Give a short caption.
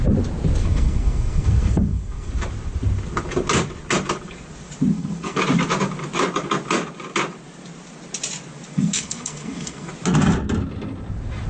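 Scattered clicks, taps and knocks of hands working the plastic ceiling grille of a Coleman Mach rooftop air conditioner loose and handling it, with rustling between the strokes.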